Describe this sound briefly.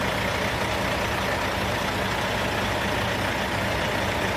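Heavy tri-axle dump truck's diesel engine idling steadily.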